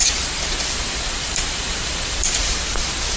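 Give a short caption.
Computer mouse buttons clicking: about seven faint, sharp clicks at irregular intervals, some in quick pairs, while deleting columns through a right-click menu. A faint steady low hum and hiss runs underneath.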